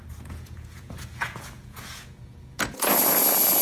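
A drill driver with a socket runs in one burst of just under a second with a high motor whine, backing out a self-tapping screw from a recliner mechanism. Before it come light clicks of metal parts being handled.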